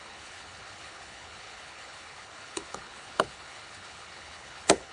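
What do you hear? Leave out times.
Hatchet chopping wood on a fallen log: about a dozen sharp, separate strikes in bunches of three or four.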